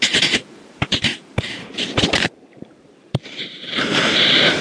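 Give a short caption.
Wind and water rushing on a kitesurfer's headcam microphone.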